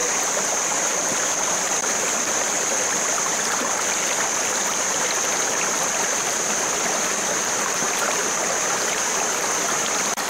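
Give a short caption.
Shallow rocky stream running steadily, with a steady high-pitched tone over the water throughout.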